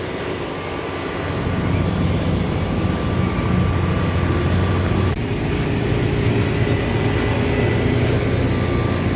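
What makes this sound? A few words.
engine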